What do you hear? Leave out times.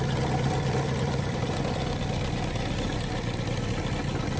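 UMS 260cc seven-cylinder radial four-stroke petrol engine turning a 34x14 propeller.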